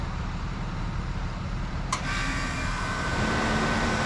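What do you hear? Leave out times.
A 1988 Carrier Round One heat pump starting up in cool mode.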